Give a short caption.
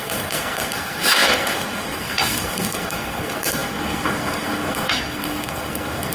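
A metal spoon tapping and scraping on a ceramic plate of ground spices: a few scattered sharp clicks over a low background hiss.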